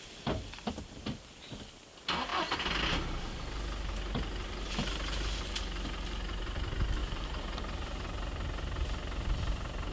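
A few sharp clicks, then a car engine starts about two seconds in and settles into a steady idle.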